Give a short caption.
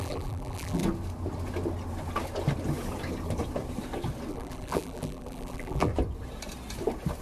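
Wind and water noise aboard a small fishing boat on choppy water, with a steady low rumble and scattered knocks and clatter from gear on deck.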